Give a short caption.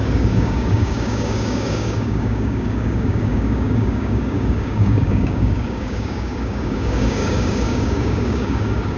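Steady low engine and road rumble heard inside a vehicle cruising on a highway. A few brief rushes of hissing noise rise and fall over it.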